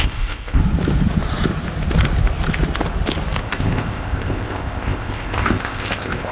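Footsteps of people walking, with irregular knocks and rustling from a handheld camera carried along over a low rumble.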